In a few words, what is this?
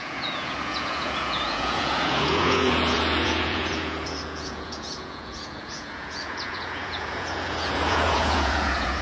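car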